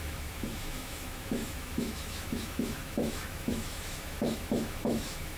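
Dry-erase marker writing on a whiteboard: about a dozen short, separate strokes starting about half a second in.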